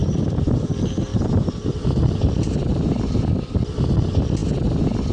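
Strong rear-flank downdraft wind of a tornadic supercell buffeting the stopped car and the microphone: a loud rushing noise that rises and falls with the gusts.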